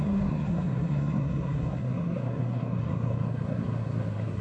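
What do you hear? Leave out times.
1976 Yamaha RD400's two-stroke parallel-twin engine running under the rider at low speed.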